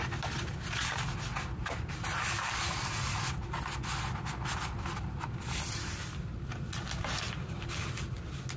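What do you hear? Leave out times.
Paper pages and cards of a handmade journal rustling and flapping as they are turned and handled, with small sharp taps and clicks, over a low steady hum.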